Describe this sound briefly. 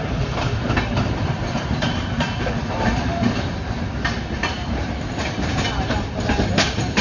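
Passenger train coach wheels running over rail joints and pointwork through a railway junction: a steady rumble with irregular sharp clacks.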